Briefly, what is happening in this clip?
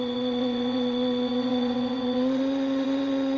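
Electric motor and pusher propeller of a Bix3 model plane, heard from on board: a steady whine with many overtones.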